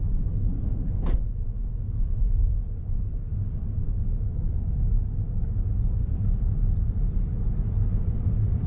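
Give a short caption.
Car driving slowly, heard from the open passenger window as a steady low rumble of engine and tyres.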